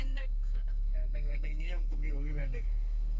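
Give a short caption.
A voice talking inside a moving car, over the steady low rumble of the car cabin on the road.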